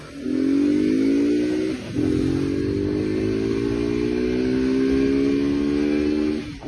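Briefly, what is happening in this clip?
Motorcycle engine revving hard and accelerating through a wheelie, its pitch climbing steadily.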